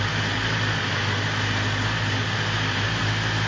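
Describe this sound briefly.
BMW S 1000 RR's 999 cc inline-four engine idling steadily.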